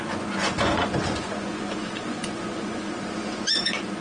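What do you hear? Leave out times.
Plastic parts of a laser toner cartridge being handled.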